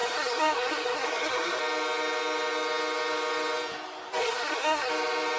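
Milwaukee Admirals ice-hockey goal horn from the 2011–16 seasons, a deep air horn of several notes at once, sounding in a long blast of about four seconds, a brief drop, then a second blast.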